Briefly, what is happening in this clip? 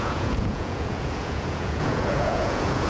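Typhoon-force wind blowing in heavy gusts, with strong wind noise buffeting the microphone.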